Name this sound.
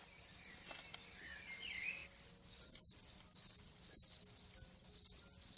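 insect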